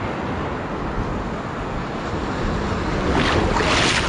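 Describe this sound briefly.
Wind rushing on the microphone and shallow surf water moving around a wading angler.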